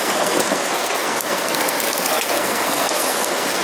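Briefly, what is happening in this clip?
Heavy rain from a hurricane's outer squall pouring down steadily and pattering on surfaces.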